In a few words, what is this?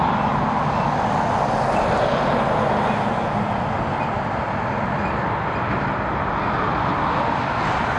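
jet airliner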